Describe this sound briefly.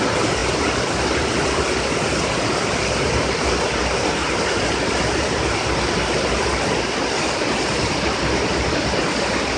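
Steady rushing of river water spilling over a low-water bridge.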